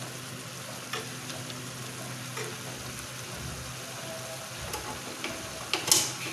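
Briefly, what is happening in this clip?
A steel spoon stirring thick chicken gravy in a clay pot, scraping and lightly tapping against the pot, over a low sizzle from the pot just off the flame.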